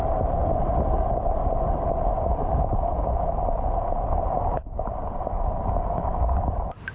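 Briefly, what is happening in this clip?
River water rushing and gurgling close to the microphone, a loud, low, noisy rush that stops and changes abruptly several times.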